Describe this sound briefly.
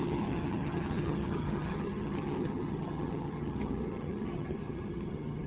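A car driving, its engine hum and road noise growing steadily quieter.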